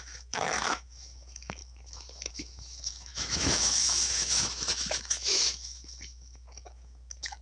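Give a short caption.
Close-miked eating sounds.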